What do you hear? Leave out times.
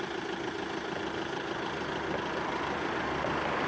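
Fiat Ducato box van's engine running at idle, a steady hum.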